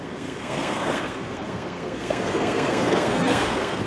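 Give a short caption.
Small ocean waves lapping and washing up a sandy, pebbly beach.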